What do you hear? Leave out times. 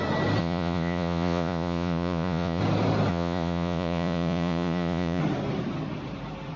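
Bauer BG 26 hydraulic piling rig running loud at its bore, diesel engine and hydraulics working as the soil-clogged auger is handled.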